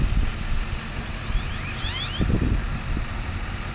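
Wind buffeting the microphone over a steady low rumble, with a few short rising chirps about two seconds in.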